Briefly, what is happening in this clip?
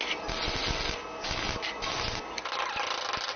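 Steel rod scraping and rubbing against the steel pins of a homemade hand-operated bending jig as it is worked and bent, in irregular bursts.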